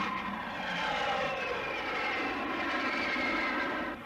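Hawker Hunter jet fighter's Rolls-Royce Avon turbojet running at high power on takeoff: a loud, steady jet noise with a whine that slowly falls in pitch.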